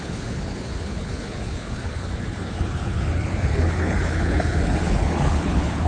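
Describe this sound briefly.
Steady rushing of river water over a shallow, rippling channel mixed with road traffic noise.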